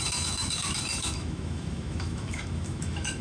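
Wire whisk beating a thin liquid marinade in a ceramic bowl, its wires clicking rapidly against the bowl, stopping about a second in; a few faint taps follow.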